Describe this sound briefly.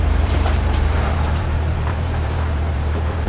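Jeep Wrangler engine running at a slow off-road crawl, a steady low drone with faint scattered ticks.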